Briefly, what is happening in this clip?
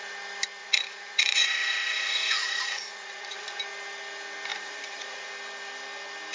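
Bandsaw motor starting up.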